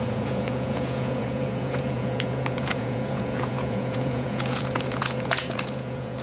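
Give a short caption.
Plastic snack-kit packaging crinkling and crackling as it is handled and its film lid is peeled back from the tray, in irregular bursts of small crackles. A steady low hum runs underneath.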